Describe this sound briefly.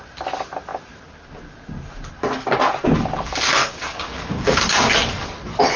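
Whole dried pollack being torn apart by hand: crackling and tearing of the brittle dried skin, flesh and bones. It comes in bursts.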